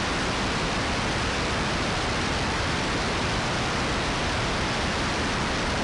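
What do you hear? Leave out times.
Steady, even rush of airflow and engine noise on a camera mounted outside a jet in flight, with no distinct tones and no changes in level.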